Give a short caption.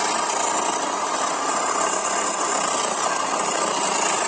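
Parkside PDM 600 wood lathe running while a hand-held turning chisel cuts a spinning wooden spindle: a steady, rough hiss of shavings being peeled off over the motor's hum.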